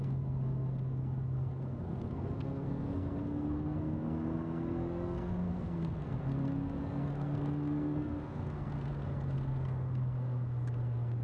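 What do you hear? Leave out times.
2010 Mazda 3's four-cylinder engine running through a Corksport dual exhaust and short ram intake while driving, heard from inside the cabin. The low engine note is steady and shifts up and down in pitch several times as the car speeds up and eases off.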